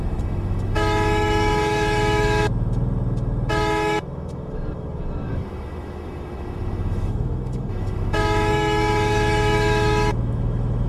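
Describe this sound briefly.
Vehicle horn honking in loud multi-tone blasts, mostly in pairs.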